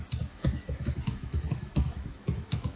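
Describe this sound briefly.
Typing on a computer keyboard.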